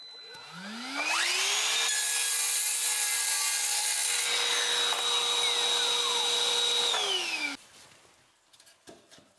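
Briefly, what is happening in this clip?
Sliding mitre saw cutting a laminate floorboard.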